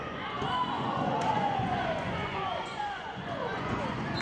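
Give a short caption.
Basketball game in play in an echoing gymnasium: the ball bouncing on the hardwood court, sneakers squeaking in short high chirps, and players and spectators shouting throughout.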